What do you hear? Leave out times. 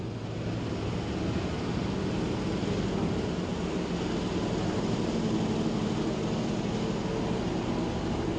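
A boat engine running steadily and loudly.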